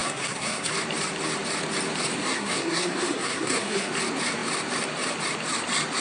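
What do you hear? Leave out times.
Wooden bow-drill spindle grinding back and forth in a wooden hearth board, a rhythmic rasping with each stroke of the bow.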